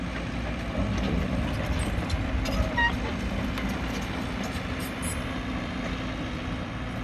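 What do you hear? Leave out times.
Caterpillar 312 hydraulic excavator and a dump truck working, their diesel engines running steadily.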